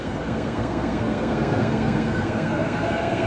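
JR East E233 series electric train pulling out and gathering speed, with wheels rumbling on the rails. The whine of its inverter-driven traction motors rises in pitch from about two seconds in, and the sound grows louder as the cars pass close by.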